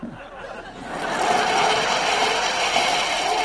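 Sitcom studio audience laughter, swelling loud about half a second in and holding steady.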